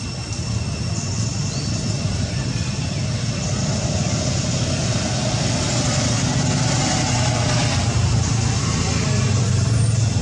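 Steady outdoor background noise: a low, engine-like rumble with faint voices, growing a little louder over the second half.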